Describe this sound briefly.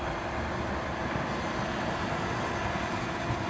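MJX Bugs B7 brushless quadcopter flying low, its propellers giving a steady drone with a few tones that drift slightly in pitch, over a broad hiss.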